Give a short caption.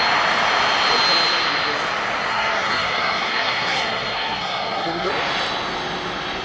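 Jet engines of a Boeing 767 airliner running, a loud steady rushing noise with a thin high whine held through it.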